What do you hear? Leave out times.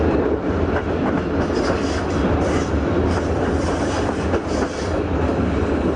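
Passenger coach wheels running over the rails, heard through an open window: a steady loud rumble with rapid clicks over the rail joints.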